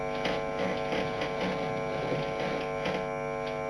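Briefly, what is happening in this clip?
Steady electrical mains hum made of several fixed tones.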